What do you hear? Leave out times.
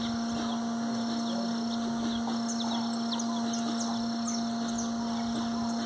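Small birds chirping, many short quick calls, over a steady low hum.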